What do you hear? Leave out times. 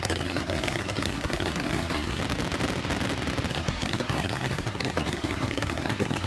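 Dense, rapid barrage of aerial fireworks shells bursting and crackling, the bangs coming too fast to count, with no let-up.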